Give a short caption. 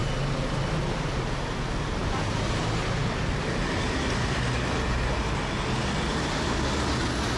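City street traffic.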